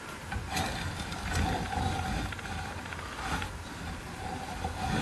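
Thin 25-gauge sheet steel being slid and adjusted between the steel jaws of a vise-mounted sheet metal bender: faint scraping and handling with a few light clicks, and a sharper click near the end.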